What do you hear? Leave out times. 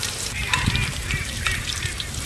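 Battered tilapia pieces frying in oil in a wok, with a steady crackle and small spattering pops.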